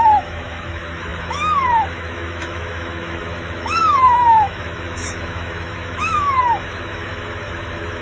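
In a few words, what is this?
kitten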